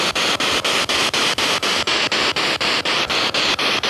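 Spirit box sweeping through radio frequencies: a steady hiss of static chopped by short regular gaps about six times a second.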